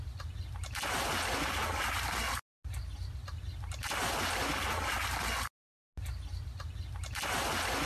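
Water poured from a clay pot splashing into an earthen pit holding shallow muddy water. It comes as three separate pours, each starting abruptly, about 1, 4 and 7.3 seconds in, broken by short dead silences.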